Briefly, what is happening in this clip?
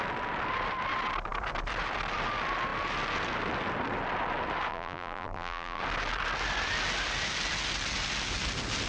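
Loud wind noise from airflow over the microphone of a camera mounted on a hang glider's wing in flight.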